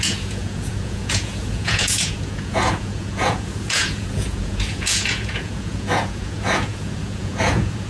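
Pastel pencil scratching on pastel paper in short, irregular strokes, about one or two a second, as fur and highlight marks are laid down with firm pressure.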